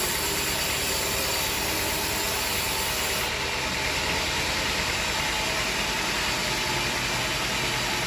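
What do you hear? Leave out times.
Sawmill band saw cutting lengthwise through a teak beam: a steady, even cutting noise.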